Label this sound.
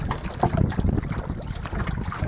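wind noise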